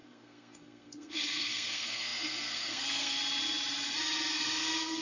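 Motor of a cordless handheld electric egg beater switched on about a second in, after a couple of clicks, then running with a loud steady whir. Its pitch steps up twice.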